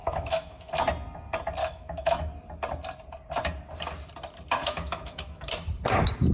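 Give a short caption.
A 12-ton hydraulic shop press forcing a bronze bush out of a steam locomotive's connecting rod.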